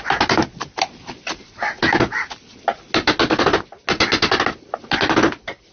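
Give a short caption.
Carving gouge and flat chisel pushed by hand into a wooden board, making repeated short scraping cuts.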